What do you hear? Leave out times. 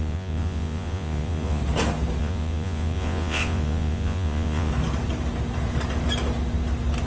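Heavy rotator wrecker running under load as its winch pulls an overturned semi tractor-trailer, with a steady deep hum.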